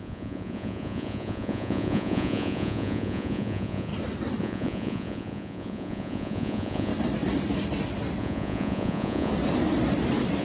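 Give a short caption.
Freight train cars (boxcars and tank cars) rolling past close by: a steady, loud rumble of steel wheels on the rails that swells and eases as the cars go by.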